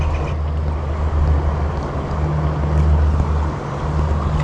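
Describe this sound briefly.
Steady low rumble of a rushing stream.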